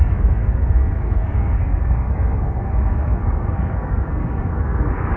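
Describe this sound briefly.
Airbus A350-900's Rolls-Royce Trent XWB turbofans at takeoff thrust: a steady low rumble as the jet rotates and lifts off.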